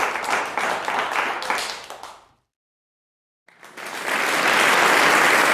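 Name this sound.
applause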